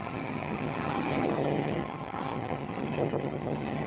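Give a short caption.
Network Rail track renewal train of heavy wagons rolling past at close range, with a steady wheel squeal and irregular clacks over the rail joints.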